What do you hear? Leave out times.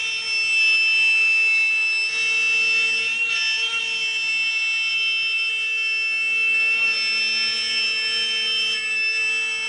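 Four-axis CNC router spindle cutting a curved bent-plywood chair back, a steady high-pitched whine over the cutting noise.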